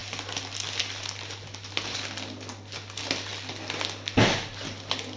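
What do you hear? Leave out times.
Packaging being torn and crinkled open by hand: a continuous crackle and rustle.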